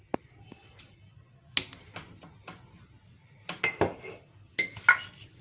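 A few sharp clinks and knocks of a utensil and a stainless steel blender jar being handled, spaced out at first and bunched together near the end.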